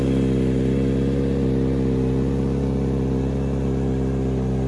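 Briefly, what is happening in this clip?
Kawasaki Z900RS's 948 cc inline-four engine idling steadily.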